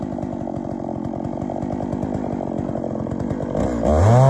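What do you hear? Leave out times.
Holzfforma G660 two-stroke chainsaw in a chainsaw mill ripping a red oak log lengthwise into slabs.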